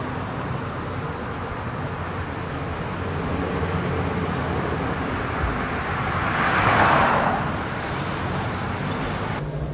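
Steady road traffic noise, with one vehicle passing that grows loudest about seven seconds in and then fades.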